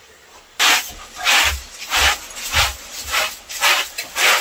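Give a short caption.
Short straw hand broom sweeping a carpet.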